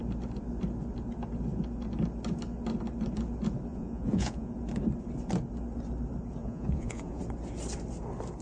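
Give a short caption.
Countertop pieces being handled and screws turned in by hand: irregular light clicks and knocks, a few louder thuds, over a steady low hum.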